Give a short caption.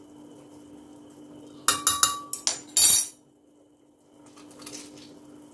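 A steel spoon clinking against a glass jug.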